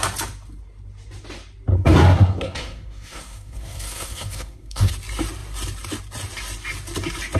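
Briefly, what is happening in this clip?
Plastic cling film being pulled off its roll, torn and crinkled as it is stretched and pressed over a glass bowl: irregular crackling and rustling.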